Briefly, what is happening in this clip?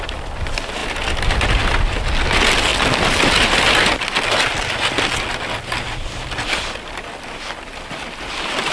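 Irregular rustling and crinkling of gear being handled.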